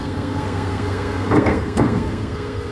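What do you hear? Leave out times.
Caterpillar 325D excavator's diesel engine running steadily while it works scrap with a lifting magnet, with several sudden loud metal clanks as pieces of scrap knock together and against the trailer.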